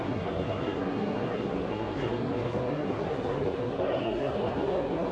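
Steady rushing hum of a running escalator, with a faint thin high tone for about a second near the end.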